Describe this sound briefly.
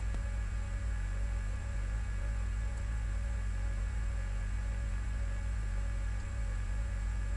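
Low, steady electrical mains hum that does not change.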